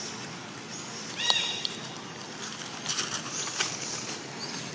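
Infant macaque giving one short, high-pitched cry about one and a half seconds in, with faint rustling of dry leaf litter around it.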